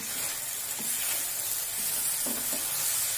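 Egg chilli frying in a stainless steel kadai: fried egg pieces, onion and capsicum in sauce sizzling steadily while a wooden spatula stirs and tosses them against the pan.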